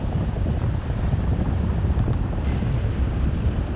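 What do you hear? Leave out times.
Wind buffeting the microphone: a steady, low rumbling rush with no other clear sound standing out.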